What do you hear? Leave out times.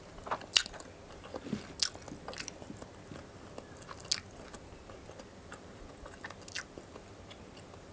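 Close-miked chewing and crunching of rice and raw leafy greens, eaten by hand, with sharp crisp crunches and mouth clicks.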